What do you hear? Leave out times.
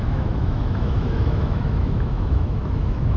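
City street traffic: engines of passing vehicles running in a steady hum.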